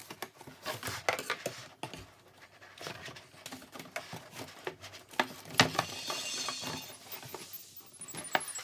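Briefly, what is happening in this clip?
A cardboard Play-Doh DohVinci box and its small hard plastic parts being handled as the set is unpacked: scattered clicks, clacks and light rattles.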